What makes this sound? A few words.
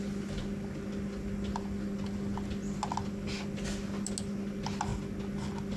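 hum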